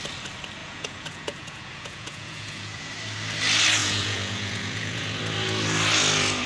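Hands working wet clay on the rim of a clay tandoor oven: light clicks, then a few swishing strokes. A steady low engine hum comes in about two and a half seconds in and runs under the strokes.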